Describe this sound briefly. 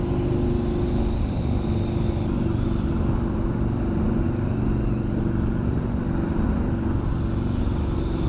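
Yamaha Road Star Warrior 1700 V-twin motorcycle running at a steady cruise, heard from the rider's helmet with wind rushing over the microphone.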